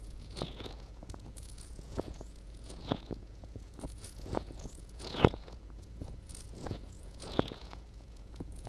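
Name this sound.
ear massage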